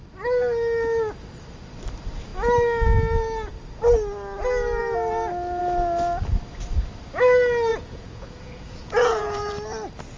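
Ariégeois scent hounds baying on a hare's trail: about six long, drawn-out bays, with two hounds giving voice at once around the middle.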